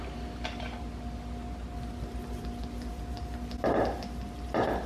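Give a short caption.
Vinegar being poured from a bottle into a large glass jar packed with chopped vegetables and spices.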